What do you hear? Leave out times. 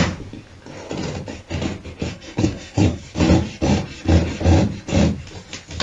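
Utility knife slicing off the edges of fiberglass cloth set in partly cured, still rubbery epoxy.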